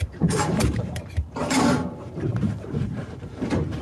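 Metal knife blade clicking and scraping against a round metal fitting in a carpeted floor panel, in short irregular strokes, with a louder, harsher scrape about one and a half seconds in.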